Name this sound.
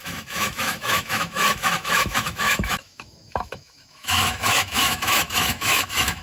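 saw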